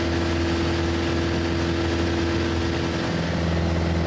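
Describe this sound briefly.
The engine and propeller of a single-engine piston airplane, heard from inside the cabin.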